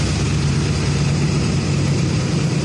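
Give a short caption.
Diesel-electric locomotive engine idling with a steady low hum.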